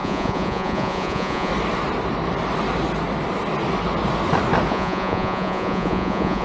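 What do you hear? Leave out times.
Steady running noise of a moving vehicle: a continuous low rumble and hum.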